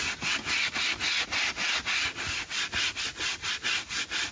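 Soft-bristled, wooden-handled ValetPRO brush scrubbing a leather car seat in quick, regular back-and-forth strokes, several a second, working leather soap into the grain to lift ingrained dirt.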